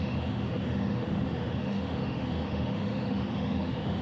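Gas stove burner running under a pan of oil: a steady low rumble with a faint hum.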